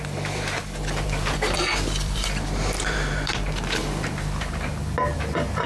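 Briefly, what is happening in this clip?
A metal axle pin clicking and scraping as it is pushed through the hub of a plastic bandsaw wheel into the cast frame, with irregular clinks and knocks.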